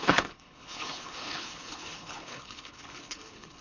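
Plastic packaging of an iPod case three-pack crinkling as it is handled, with two sharp crackles at the start, softer rustling after, and a single click near the end.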